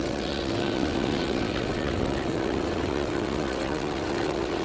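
KTM 990 SMT's 75-degree V-twin, breathing through a LeoVince aftermarket exhaust, running at steady revs with an even engine note.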